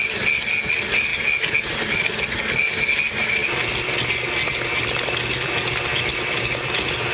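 KitchenAid stand mixer running at low speed, its flat beater creaming butter and sugar in a steel bowl: a steady motor hum with a high whine.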